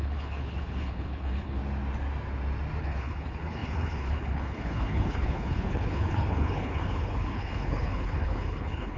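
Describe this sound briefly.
Steady outdoor rumble of wind buffeting the phone's microphone, with road traffic in the background.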